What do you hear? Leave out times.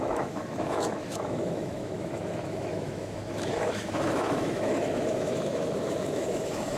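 Skateboard wheels rolling over asphalt: a steady, loud rumble.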